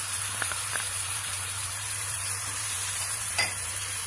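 Chopped onions and green capsicum sizzling steadily in a non-stick frying pan with sauce just added. A wooden spatula stirs them, giving a few light knocks against the pan, the sharpest about three and a half seconds in.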